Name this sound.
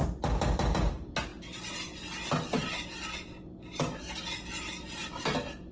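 spoon stirring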